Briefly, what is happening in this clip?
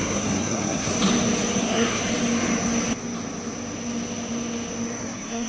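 Soda cracker production line machinery running: conveyors, a rotary cutting roller and gear motors give a steady mechanical hum with a low drone that swells and fades and a thin high whine.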